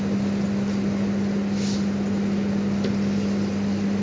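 Steady low hum over a constant rushing background noise: room tone of a hall picked up through a microphone and sound system, with a short soft hiss about two seconds in.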